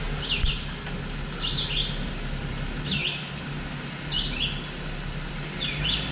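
A songbird repeating short chirping phrases about once a second over a low, steady engine idle, with one sharp click about half a second in.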